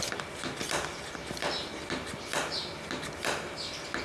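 Easy Fermenter hand vacuum pump being worked on a fermentation lid on a mason jar, drawing the air out of the jar. It gives a series of faint, sharp clicks, about seven in all, at uneven intervals.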